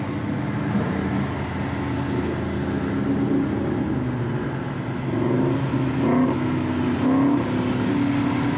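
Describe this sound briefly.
A manual Dodge Challenger Hellcat's supercharged 6.2-litre V8, heard from inside the cabin, pulling hard in a highway roll race from about 45 mph.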